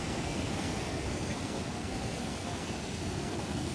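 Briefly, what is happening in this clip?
Heavy ocean surf breaking over black volcanic rock and spilling into rock pools: a continuous rush of churning water.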